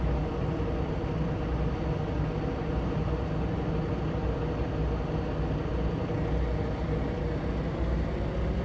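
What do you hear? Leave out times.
Heavy diesel truck engine idling steadily.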